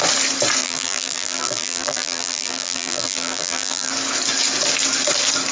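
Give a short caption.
Gloved hand mixing and squishing a ground-pork meatball mixture in a stainless steel bowl: a steady wet crackling squelch with a few taps against the bowl, over a steady low hum.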